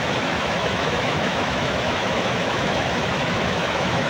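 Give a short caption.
Small waterfall: a sheet of water pouring onto rock and churning into foam close by, a steady, even rushing and splashing.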